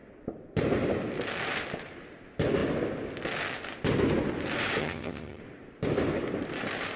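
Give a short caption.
Fireworks going off.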